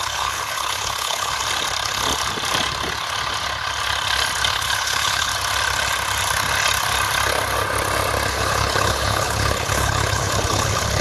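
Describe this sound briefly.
Swaraj 855 and 963 tractors' diesel engines running under load as they pull disc ploughs through the soil, growing steadily louder as they draw close and ending in a strong low hum.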